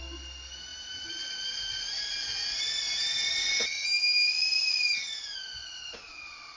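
Stovetop whistling kettle at the boil: a shrill whistle of several tones at once that rises in pitch and loudness, is loudest about four to five seconds in, then drops in pitch and fades near the end.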